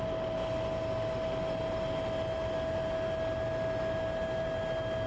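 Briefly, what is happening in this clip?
Helicopter cabin noise in flight: a loud, steady engine and rotor drone with a high-pitched whine held at one pitch.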